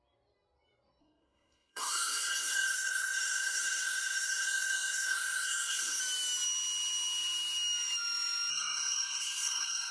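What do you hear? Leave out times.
Table-mounted router running with a high-pitched whine while routing hardwood, its pitch dipping slightly as the bit takes the cut.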